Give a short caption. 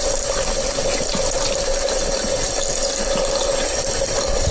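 Thin stream of tap water running steadily from a faucet into a sink basin, a steady hiss with a faint steady tone underneath and scattered light ticks.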